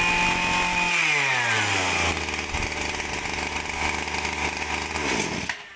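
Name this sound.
brush cutter engine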